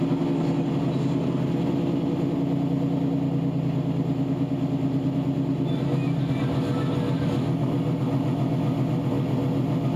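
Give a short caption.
A 1994 Camaro Z28's LT1 350 small-block V8 idling steadily through its exhaust, shortly after a cold start.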